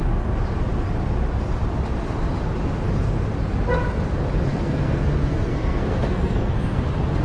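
Steady rush of road traffic and wind noise heard from a moving bicycle, with a short vehicle horn beep just at the start and another about three and a half seconds in.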